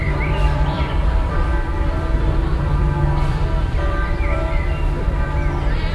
osnabrück, schlosspark, schüler und glocken
project: social ambiences/ listen to the people - in & outdoor nearfield recordings